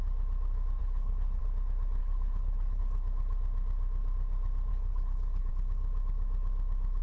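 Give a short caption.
Piper PA-28-140 Cherokee's four-cylinder Lycoming engine and propeller running steadily at low, idle-like power while taxiing, heard from inside the cabin. A thin steady whine sits above the engine drone.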